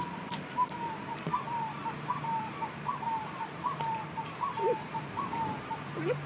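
A bird calling faintly over and over, a short, slightly falling note repeated about three times a second, with a few soft clicks.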